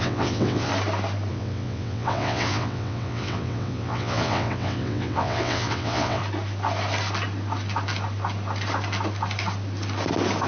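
Kittens' paws scrabbling and pattering on a rug: faint, irregular scratchy rustles, with two louder thumps in the last two seconds.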